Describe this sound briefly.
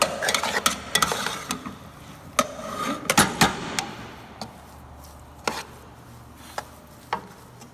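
Metal spoon stirring and scraping thick cornbread stuffing in a large aluminium pot.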